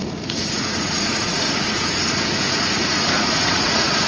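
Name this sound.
sizzling meat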